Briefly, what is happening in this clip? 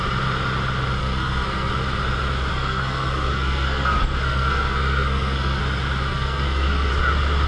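Piston engine and propeller of a single-engine light aircraft droning steadily, heard inside the cockpit on the approach to landing.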